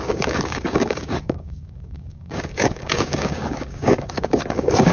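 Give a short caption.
Plastic mailer bags being torn open and a cardboard shipping box unpacked by hand: irregular ripping, crinkling plastic and scraping cardboard.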